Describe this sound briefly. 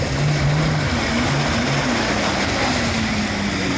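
Small sea waves washing in over a pebble beach and drawing back, with a steady rush of surf. A low hum that wavers in pitch runs underneath.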